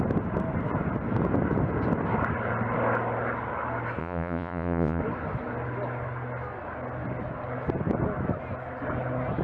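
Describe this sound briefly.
Fighter jet's engine noise.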